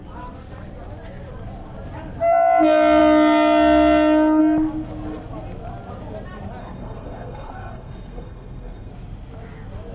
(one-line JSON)
{"title": "Jadavpur Station, Kolkata, West Bengal, India - Jadavpur station platform ambience", "date": "2013-09-12 06:01:00", "description": "Jadavpur station is a sub urban station on the Sealdah south section within city's municipal area. This section is very busy all the time. This is the most efficient and cheapest way to connect the city with southern areas upto Sunderbans. The train are extremely crowded all the time. And the platforms are very busy. This recording is made early in the morning, at 6 am.", "latitude": "22.50", "longitude": "88.37", "altitude": "7", "timezone": "Asia/Kolkata"}